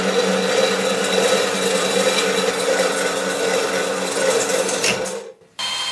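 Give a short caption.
Brass being machined.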